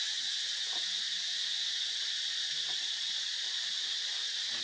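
A steady, high-pitched drone of insects calling in chorus.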